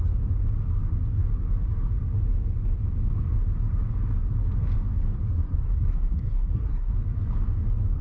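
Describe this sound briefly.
Steady low rumble of motor-vehicle traffic on a city street, with a few scattered sharp clicks.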